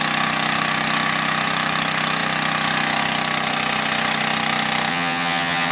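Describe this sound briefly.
Small air-cooled engine driving a floating fish-feed pellet extruder, running steadily with a rattling drone.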